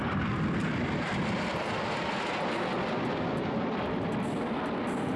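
Steady jet noise from a formation of six Northrop F-5E Tiger II fighters flying past, each powered by twin General Electric J85 turbojets.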